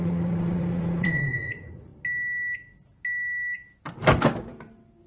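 Microwave oven running with a steady hum that winds down as the timer reaches zero, then three half-second beeps signalling that cooking is done. A sharp double clunk follows about four seconds in.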